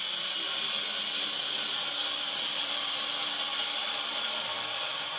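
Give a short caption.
Handheld electric power tool running continuously against the wall tile, its motor whine wavering in pitch under load over a steady hiss.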